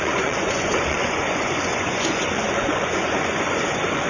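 Shallow, rocky stream flowing over stones: a steady, even rush of water.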